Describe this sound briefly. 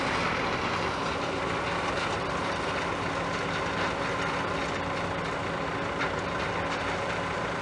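A tractor engine running steadily close by, mixed with a John Deere 9600 combine harvesting corn a short way off. The noise is even, with a constant low hum.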